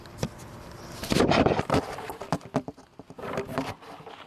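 Camera handling noise: irregular knocks and rubbing on the microphone, loudest about a second in and again near the end, as the lens is covered.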